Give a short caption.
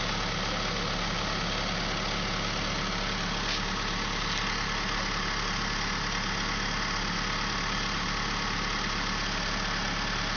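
Forklift engine running steadily at idle, a constant low hum.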